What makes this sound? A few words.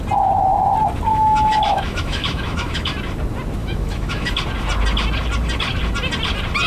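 quail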